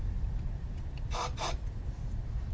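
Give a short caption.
Short blasts of compressed air from a blow gun into the fuel-injector port of cylinder 4 at top dead center.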